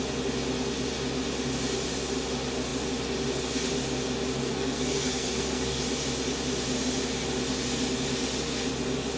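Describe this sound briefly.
Airbrush hissing as it sprays lightened RLM 66 grey paint onto model cockpit parts, over a steady low machine hum.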